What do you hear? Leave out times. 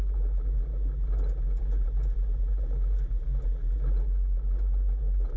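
Toyota four-wheel drive running along a rough dirt track: a loud, steady low rumble of engine and tyres.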